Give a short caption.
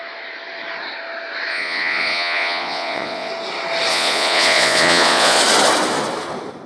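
Two Eurofighter Typhoon jets on landing approach passing low overhead one after the other, their twin turbofans building to a loud peak as each goes over.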